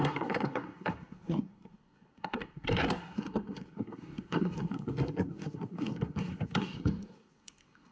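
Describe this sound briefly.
Small metal clicks, clinks and rattles in several bursts as a metal hood cover is fitted over a round LED tail light and its screws are worked in with a hex key and a small driver.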